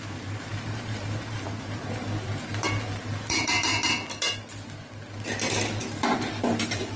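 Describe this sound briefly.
Metal spatula scraping and clinking against a metal kadai as rice is stirred and fried dry.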